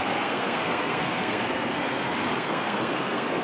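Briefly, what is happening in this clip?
Mountain river cascading over granite ledges in a series of small waterfalls: a steady, loud rush of white water.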